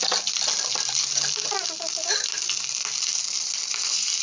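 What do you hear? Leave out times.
A spatula stirring and scraping rice and peanuts in a hot pan while the oil sizzles.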